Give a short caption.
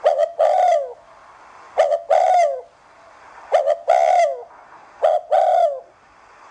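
Spotted dove cooing.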